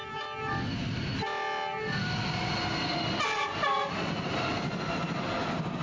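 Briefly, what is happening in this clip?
Horn of a Pacific National NR class diesel locomotive.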